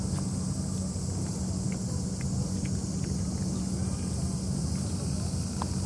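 Steady outdoor ambience: a low rumble and an even high hiss, with a few faint, scattered small ticks.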